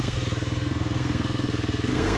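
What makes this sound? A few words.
dirt bike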